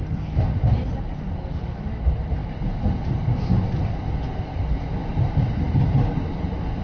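Yokosuka Line commuter train running, heard from inside the passenger car: an uneven low rumble of wheels on rails that swells and eases.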